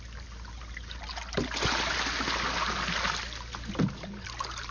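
Shallow water splashing and pouring as it is scooped and tipped with a plastic tub. A rush of pouring water lasts about two seconds in the middle, with sharp knocks about one and a half and four seconds in.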